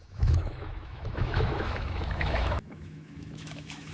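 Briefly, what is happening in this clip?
A kayak being paddled: water splashing and rushing along the hull with the paddle strokes, with wind rumbling on the microphone.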